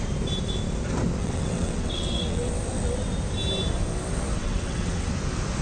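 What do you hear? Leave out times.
Steady roadside traffic noise, a continuous low rumble of passing vehicles, with a few faint short high-pitched tones over it.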